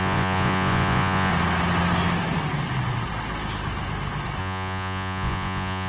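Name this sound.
diesel engine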